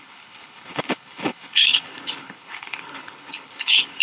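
Shackle of a Brinks dial combination padlock tugged against the locked body. Quiet at first, then a cluster of sharp metallic clicks and rattle about two seconds in, a few lighter clicks, and another sharp click near the end. The lock stays shut: the combination tried is wrong.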